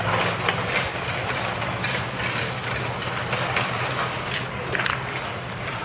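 A motor idling steadily with a low hum, with faint short chirps and ticks over it.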